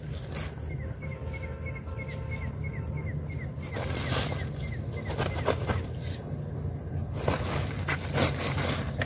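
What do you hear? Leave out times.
Woven plastic feed sacks rustling and crinkling in short bursts as they are shaken out, over a steady low hum.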